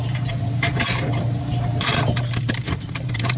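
Kitchen knife cutting a soft dough log into small pieces on a wooden board, the blade tapping the wood in several short sharp knocks. A low steady hum runs underneath.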